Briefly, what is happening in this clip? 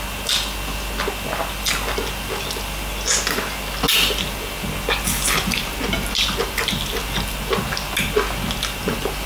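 Close-miked chewing and lip smacks of someone eating tilapia and stockfish in soup with their fingers: irregular wet clicks and smacks.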